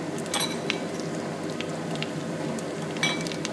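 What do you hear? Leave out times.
Breaded potato balls deep-frying in hot oil in a steel pot: a steady bubbling sizzle with fine crackles. Four sharp ringing metallic clinks come through it.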